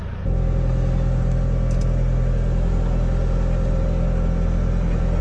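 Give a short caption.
Tractor engine running steadily while it pulls a mole plough through the ground to lay water pipe.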